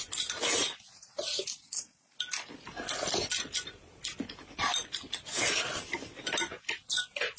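Spoons clinking against bowls and a glass cup, mixed with short bursts of slurping and eating noises as two people eat quickly, in irregular spurts with a brief pause about one and a half seconds in.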